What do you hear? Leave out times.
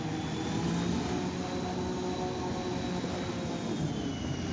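WaterCar Panther amphibious vehicle's 3.7-litre V6 engine running hard as it powers across the water and climbs out onto the beach.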